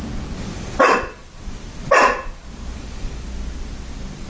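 Golden retriever puppy giving two sharp barks about a second apart: alert barking at his own reflection in a glass door.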